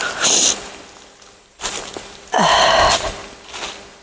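A woman's short sigh, falling in pitch, a little over halfway through, amid rustling footsteps in dry leaf litter.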